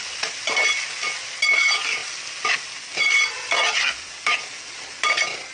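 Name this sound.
stirring spoon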